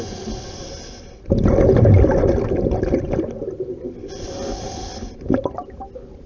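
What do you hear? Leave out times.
Scuba diver breathing on a regulator, heard underwater.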